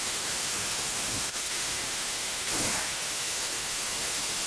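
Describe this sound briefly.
CNC plasma cutter torch hissing steadily as its arc cuts slots through sheet metal.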